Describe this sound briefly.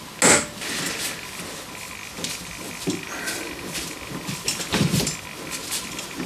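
A pipe slice (rotary pipe cutter) being turned by hand around copper pipe to cut it: faint scraping and scattered light knocks.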